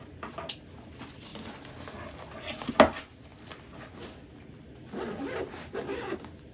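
Padded nylon camera backpack being handled and laid down on a wooden table: fabric rubbing and rustling, with one sharp knock about three seconds in.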